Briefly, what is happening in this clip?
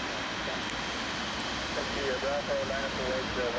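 Boeing 777 freighter's GE90 jet engines running at taxi idle as the aircraft rolls slowly in: a steady roar with a thin, constant high whine.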